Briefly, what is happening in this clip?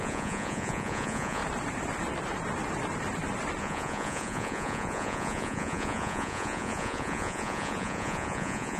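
Wind buffeting a microphone held out of the window of a moving Indian Railways passenger coach, over the steady running noise of the train at speed on the track.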